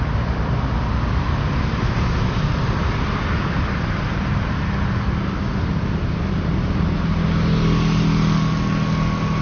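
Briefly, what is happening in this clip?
Road traffic passing steadily on a city street.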